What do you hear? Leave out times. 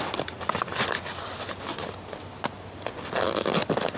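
Close-up rustling and crinkling, broken by irregular sharp clicks and snaps.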